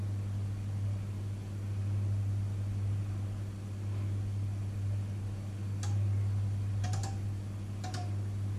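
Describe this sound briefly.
Panasonic inverter microwave oven running with a steady low hum.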